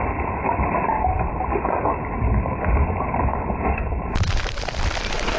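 Slowed-down sound of a 12-gauge slug shattering a porcelain toilet tank: a dull, muffled rumble with crackling shards and spraying water. About four seconds in it changes abruptly to real-time sound, brighter and full of sharp ticks and clatters as porcelain fragments land.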